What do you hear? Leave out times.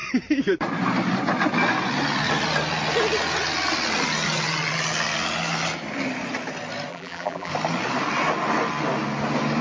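Forklift engines running and revving hard.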